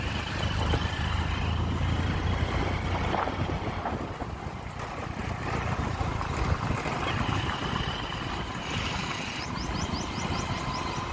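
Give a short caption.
Motorcycle engine running steadily while being ridden, its rumble rising and falling slightly with the throttle.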